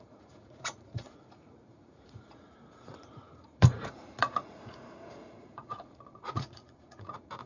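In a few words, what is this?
RC car chassis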